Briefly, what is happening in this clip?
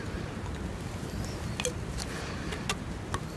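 Plastic garden-hose connector being handled and fitted onto a hose.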